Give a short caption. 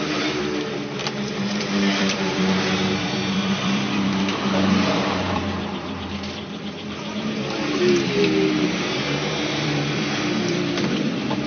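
Motor vehicle engines running and revving, their pitch slowly rising and falling, with light clicks from a plastic scooter body panel being handled.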